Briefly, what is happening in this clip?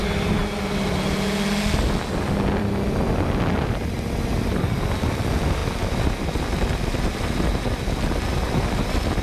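Quadcopter drone's motors and propellers running, heard up close from the camera riding on the drone.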